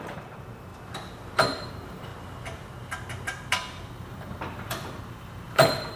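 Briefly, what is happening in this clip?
DR Power Wagon's small gasoline engine running steadily.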